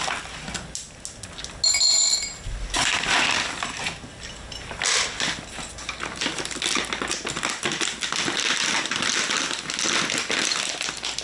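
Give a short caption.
Cats eating dry kibble from plastic bowls: small crunches and clicks scattered through.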